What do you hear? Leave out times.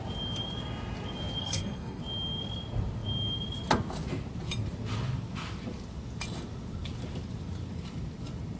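Metal hand tools clinking and knocking on a car's front brake caliper bracket as a wrench is worked on it.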